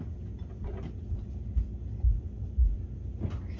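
A spoon stirring sushi rice in a bowl on the table. There are three low, dull thuds in the middle, half a second apart, and the last two are the loudest.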